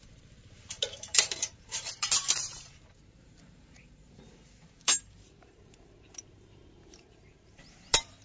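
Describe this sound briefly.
Hand tools clinking and tapping on the steel moped frame and its bolts during dismantling: scattered sharp metal clicks.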